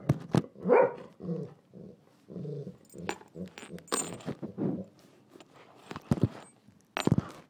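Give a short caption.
Golden retriever puppy mouthing and nosing a phone on the floor: a string of close knocks, bumps and scrapes right on the microphone.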